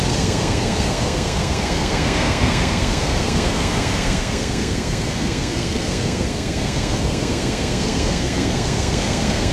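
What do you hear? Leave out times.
Big ocean surf breaking continuously, a steady low rush of whitewater, with wind buffeting the microphone.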